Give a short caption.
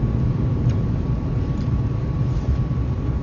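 Steady low room hum with a faint constant tone, broken by scattered small clicks and clinks of wooden chopsticks against dishes and glassware while someone eats.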